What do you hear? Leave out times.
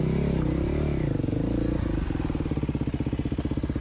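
Engine of an off-road trail vehicle working over rough, rocky ground.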